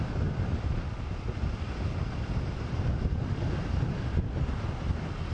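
Steady wind rush buffeting the microphone of a motorcycle riding at about 60 km/h, with the ride's road noise underneath.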